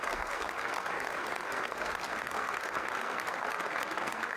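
Audience applauding, a dense steady run of hand claps at the close of a speech.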